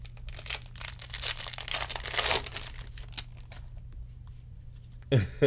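Baseball trading cards being flipped through and slid across one another in the hands: a run of small clicks and flicks, with a longer papery swish about one and a half seconds in.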